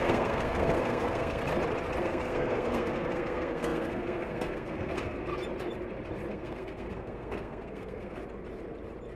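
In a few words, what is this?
vehicle engine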